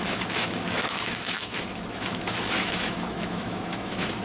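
Thin plastic bag crinkling and crackling as a packaged pillowcase is handled and opened, busiest in the first second and a half, then lighter.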